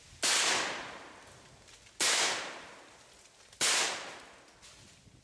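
Three 12-gauge shotgun blasts from a Benelli Super 90, a bit over a second and a half apart, each report trailing off over about a second.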